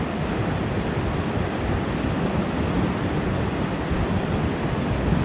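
Steady, even rush of a mountain headwater stream.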